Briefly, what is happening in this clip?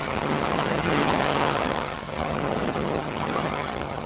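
Small sea waves breaking and washing up a sandy beach.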